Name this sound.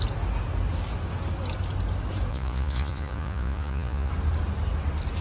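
water trickle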